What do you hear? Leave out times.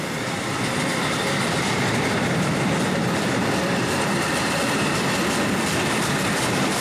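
Curtain-sided freight wagons of a passing freight train rolling by on the rails: a loud, steady rumble of wheels on track.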